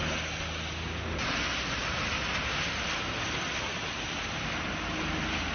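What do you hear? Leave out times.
Cars and a city bus driving along a flooded, rain-soaked road: a steady hiss of rain and tyres on standing water.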